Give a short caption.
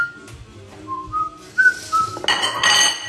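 A person whistling a tune in short notes while kitchenware clatters.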